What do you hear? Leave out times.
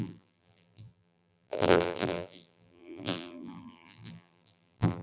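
Pliers working at a plastic Bakelite electrical box.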